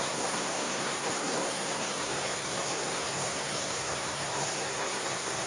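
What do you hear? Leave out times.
Underground water rushing steadily in a cave, loud and close.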